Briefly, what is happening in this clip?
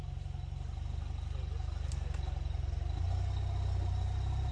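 A rock crawler's engine runs low and labouring as the vehicle climbs over boulders, with the throttle worked up and down.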